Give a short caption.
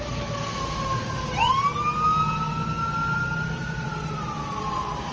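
Wailing sirens of a fire truck and an ambulance, two overlapping.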